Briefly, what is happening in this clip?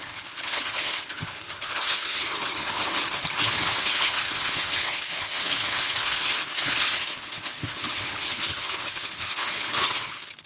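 Clear plastic top sheet on a diamond painting canvas crinkling loudly as hands smooth, lift and press it back down over the glued canvas. It is a continuous crinkle noise, broken by a few short pauses.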